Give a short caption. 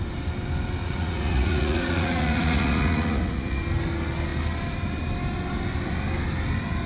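Gaui Hurricane 425 electric RC helicopter flying.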